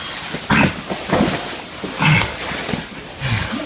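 Heavy breaths and grunts of exertion from two grapplers in a Brazilian jiu-jitsu roll, about four short bursts a second or so apart.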